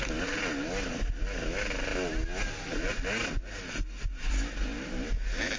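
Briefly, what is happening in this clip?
Two-stroke off-road motorcycle engine revving up and down over and over as the throttle is worked through the trail, heard close from the rider's helmet camera. Sharp knocks come through now and then as the bike hits bumps and roots.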